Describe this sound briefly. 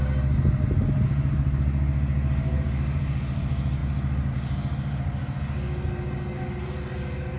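Diesel locomotive of a Siemens Charger type under power, pushing a bilevel passenger train away from the platform. Its engine's deep rumble fades steadily as the train recedes.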